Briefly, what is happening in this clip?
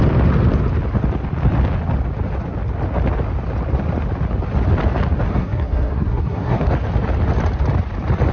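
Wind buffeting the microphone of a moving open safari vehicle: a loud, steady rumble, with the vehicle's running on the gravel road underneath.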